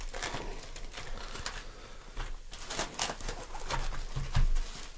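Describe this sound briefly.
Plastic wrap and cardboard packaging of a trading card hobby box being handled and torn open: irregular crinkling and tearing with scattered sharp crackles.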